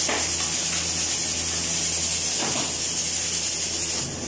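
A steady high hiss over a low steady hum, with a few light knocks, twice early and once about two and a half seconds in.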